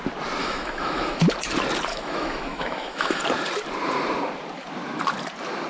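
Small mountain stream running and gurgling, with a few sharp splashes as a hooked brown trout thrashes at the surface on the line, the loudest about a second in and again near the end.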